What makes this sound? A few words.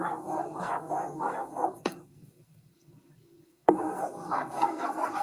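stirring spatula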